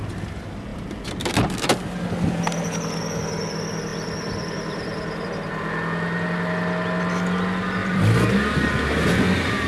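Off-road car's engine running as it drives along a rough, wet field track, with a couple of loud knocks about a second in. A faint high whine comes and goes in the middle, and the revs rise and the engine gets louder near the end.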